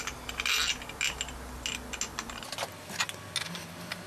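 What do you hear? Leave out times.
Clamp parts handled and fitted together: a metal bolt, nut and wooden star knob clinking and rattling.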